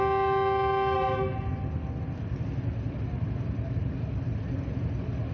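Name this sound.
train horn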